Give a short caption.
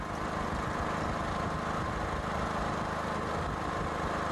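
Portable petrol generator engine.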